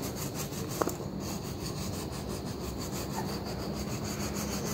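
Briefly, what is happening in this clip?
A red abrasive block rubbed rapidly back and forth along a rusted sword blade, scrubbing off the rust crust, with a few short pauses between runs of strokes.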